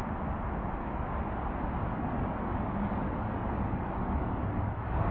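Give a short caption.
Steady outdoor background noise: an even rumble and hiss with no distinct events.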